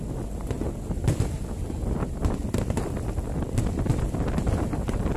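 Strong wind buffeting the microphone, with several sharp cracks of fireworks bursting at irregular intervals.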